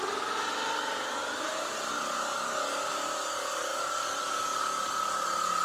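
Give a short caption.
Corded electric drill spinning a 65 mm holesaw through 12 mm plywood.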